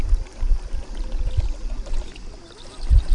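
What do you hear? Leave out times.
Buzzbait being reeled across the water surface, its blade splashing along steadily over a low rumble.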